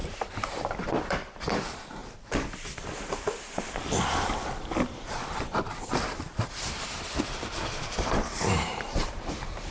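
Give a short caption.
A large cardboard shipping box being handled and opened: irregular knocks and scrapes of cardboard, with rustling and tearing of the packaging.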